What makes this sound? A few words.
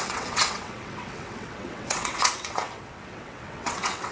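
chocolate pieces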